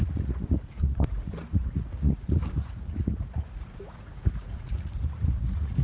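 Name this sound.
wind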